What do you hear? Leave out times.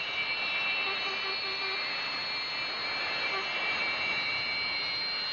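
Jet engines running steadily, a continuous rush with a high turbine whine.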